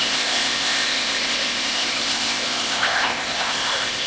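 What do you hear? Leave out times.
Diesel engine of a crawler excavator running steadily under load as it works a tilting sheet pile driver attachment, handling a steel sheet pile. Faint high tones come and go, and there are three brief knocks.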